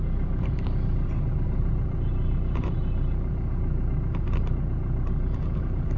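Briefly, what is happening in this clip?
Steady low rumble of street traffic and engines, with a few faint, short high-pitched sounds over it.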